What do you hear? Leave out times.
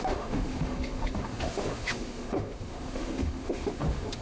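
Steady wind and water noise around a small open fishing boat in rain, with frequent small clicks and knocks.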